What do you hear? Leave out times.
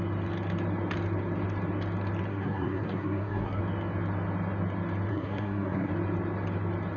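Steady low mechanical hum, like a machine running, with a few faint steady higher tones over it.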